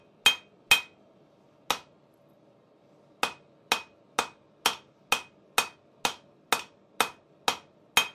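Hand hammer striking a hot steel bar on a small Vevor Acciaio anvil, about two blows a second with a ringing note on each, while forging a shoulder at the anvil's edge. The rhythm pauses once briefly about two seconds in, then carries on steadily.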